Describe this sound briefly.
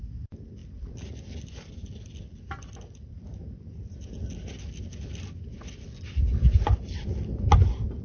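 A large knife cutting and scraping through the rind and fibrous flesh of a pineapple in short crackling strokes.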